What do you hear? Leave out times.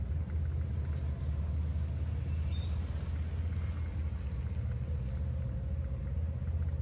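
Off-road buggy driving along, its engine running with a steady low rumble.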